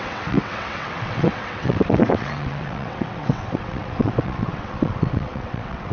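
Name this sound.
wind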